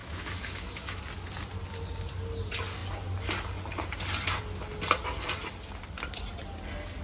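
Shredded pomelo peel boiling in a wide aluminium pan of water: irregular bubbling pops and clicks over a steady low rumble.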